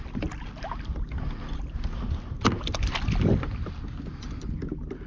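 Water lapping and splashing against a kayak's hull with wind rumbling on the microphone, and a few short, louder noises near the middle.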